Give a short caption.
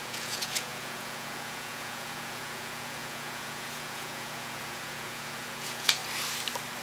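Steady background hiss with a faint constant hum, broken by a few brief rustles and taps from handling paper and a paintbrush at a table.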